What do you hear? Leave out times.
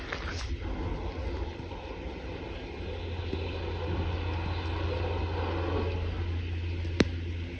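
Skis sliding and scraping over snow, the noise swelling and fading with the turns, over a steady low wind rumble on the microphone.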